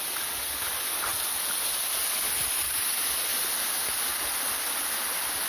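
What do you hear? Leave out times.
A small mountain waterfall rushing steadily down a rocky slope.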